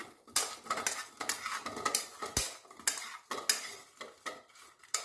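Steel spoon stirring peeled taro root pieces in a ceramic bowl, with repeated irregular clinks and scrapes of the spoon against the bowl.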